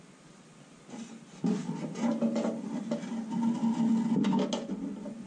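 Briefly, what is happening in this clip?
Handling noise from a backup-light wiring connector being worked and plugged back in behind a pickup's rear bumper.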